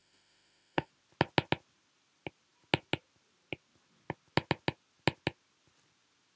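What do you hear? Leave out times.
Stylus tip tapping on a tablet's glass screen while writing.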